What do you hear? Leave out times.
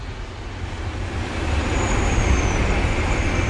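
Coupled E6 and E5 Shinkansen high-speed train passing along an elevated viaduct.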